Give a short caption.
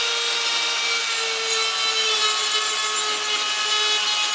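Handheld rotary tool with a small sandpaper bit running at high speed, grinding casting flashing out of the aluminium intake port of a McCulloch Timber Bear chainsaw cylinder. A steady high whine that dips slightly in pitch now and then.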